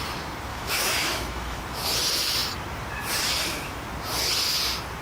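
A man's paced qigong breathing: a rush of breath about once a second, inhaling as the arms go up and exhaling as they come down.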